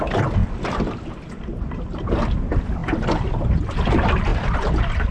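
Wind buffeting the microphone with a steady low rumble that eases briefly about one and a half seconds in. Over it, choppy water splashes and laps irregularly against the small boat's hull.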